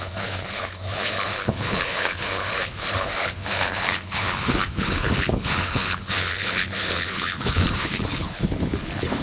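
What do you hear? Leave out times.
SAB Goblin 380 electric RC helicopter flying aerobatics: main rotor blades whooshing over the whine of its electric motor, the pitch gliding up and down as it manoeuvres.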